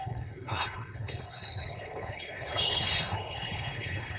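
Street-food stall background: a steady low rumble with a few light clinks and taps of the vendor's utensils, and a brief louder clatter about three seconds in.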